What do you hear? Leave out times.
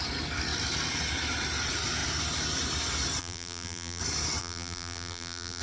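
Steady background hiss with a low hum, unchanging, with no distinct events.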